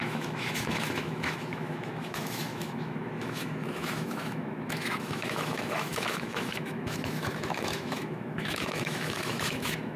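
Foil-lined paper burger wrapper being unwrapped by hand, crinkling and crackling in irregular bursts, loudest about five and a half and eight and a half seconds in.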